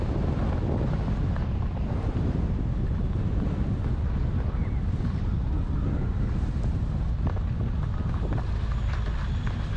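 Wind rushing and buffeting over the microphone of a skier's action camera while skiing downhill, with skis running on packed snow under it.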